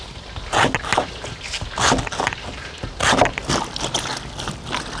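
A knife cutting banana blossom on a wooden chopping board, then hands swishing and squeezing the slices in a bowl of water: a few separate splashing, scraping noises.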